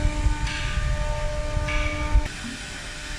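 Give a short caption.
CNC router machinery running: a steady mechanical hum with low rumble and several held whining tones.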